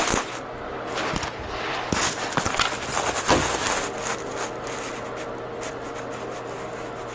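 Cat scratching at a closed bathroom door and knocking it against its frame, trying to get out: a run of scratchy rasps and sharp knocks for about four seconds, then a few faint ticks.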